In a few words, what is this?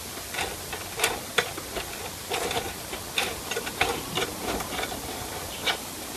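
tool handling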